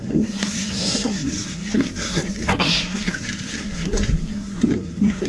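A boat's motor humming steadily, with brief hissing bursts of water noise about half a second in and again about two and a half seconds in, and faint voices in the background.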